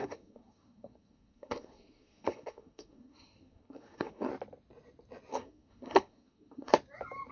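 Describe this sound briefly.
Large kitchen knife chopping garlic cloves and ginger on a plastic cutting board.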